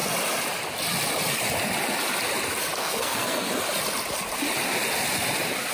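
Small waves lapping steadily on a sandy shore.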